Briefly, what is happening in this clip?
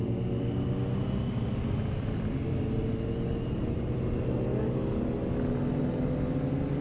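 Motorcycle engine heard from the rider's seat while riding on a highway.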